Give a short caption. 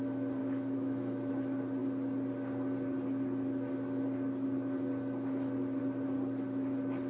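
Washing machine on its spin cycle: a steady hum at one constant pitch that runs without a break.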